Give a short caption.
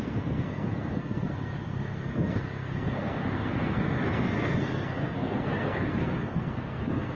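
Wind rushing over the microphone of a moving motor scooter, with the scooter's engine running steadily underneath.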